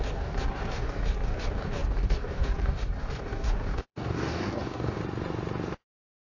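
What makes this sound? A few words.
stationary engine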